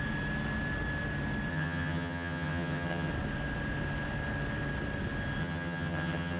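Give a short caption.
Turbocharged Cummins diesel engine of a V-drive speed boat running hard under way, its pitch stepping up and down a few times.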